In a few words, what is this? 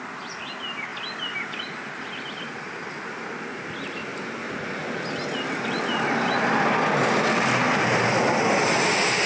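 birds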